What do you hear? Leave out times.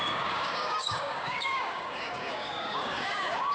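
Indoor volleyball play: court shoes squeaking and the ball being struck, over the voices and calls of players and spectators, echoing in a large hall.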